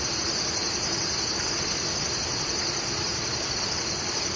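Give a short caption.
A night chorus of crickets and other insects: steady, high-pitched trilling that runs on without a break.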